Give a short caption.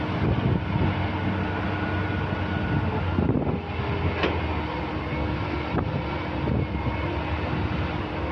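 Heavy diesel engines of a Cat 330C excavator and a Cat 740 articulated dump truck running steadily.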